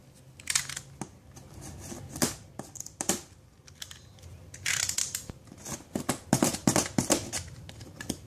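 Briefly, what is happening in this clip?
Utility knife slicing through packing tape and cardboard along a box's seams.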